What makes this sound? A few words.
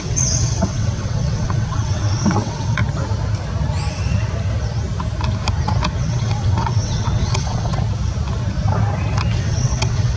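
animal squeaks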